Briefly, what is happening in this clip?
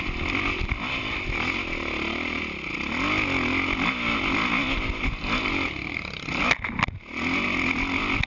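Dirt bike engine under way, revving up and falling back repeatedly as the rider works the throttle, with occasional knocks from the rough ground.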